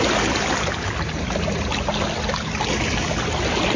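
Small lake waves lapping and splashing against shoreline rocks, with louder washes at the start and near the end.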